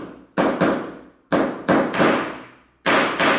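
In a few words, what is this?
hammer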